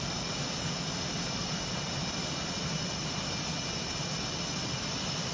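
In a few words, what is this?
jet engine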